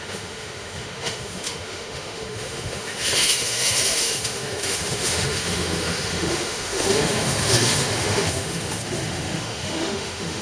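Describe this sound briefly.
Historic tram No. 1074 rolling over the points and passing close by, its wheels clicking and clattering over rail joints and switches. The rail noise grows louder.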